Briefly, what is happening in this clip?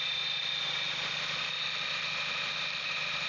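1998 Ford Escort ZX2's 2.0-litre four-cylinder engine idling, with a steady high-pitched whine over a low hum. The noise is unexplained: a new serpentine belt has not cured it, and the cooling fan's motor, a pulley or belt tension have been suggested as the cause.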